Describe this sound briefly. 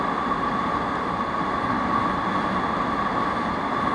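Aprilia SR 150 scooter's single-cylinder engine and drive cruising steadily at highway speed, mixed with wind rushing past the camera. There is a constant hum and an even rush.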